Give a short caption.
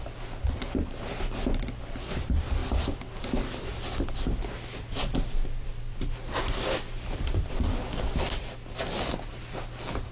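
Leather cowboy boots stomping on and grinding over a pair of lug-soled leather lace-up work boots on a wooden floor: irregular heavy thumps and knocks, with leather scuffing and creaking between them.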